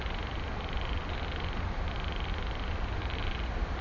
中山區大佳里, Taipei City - Insects
Bushes near the airport at night, Insects
Binaural recordings, Please turn up the volume a little
Zoom H4n+ Soundman OKM II